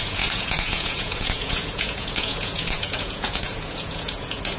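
Mustard and cumin seeds crackling and popping in hot oil with fresh curry leaves sizzling: a tadka spluttering. Irregular sharp pops, several a second, over a steady hiss of frying.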